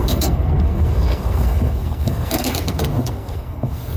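Low steady rumble inside a truck cab that fades toward the end, with a few sharp clicks and rustles: a pair just after the start and a brighter cluster a little past halfway.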